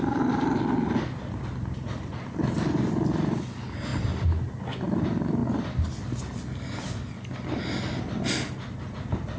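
Domestic cat purring close to the microphone, in alternating phases about a second long, with a couple of soft knocks.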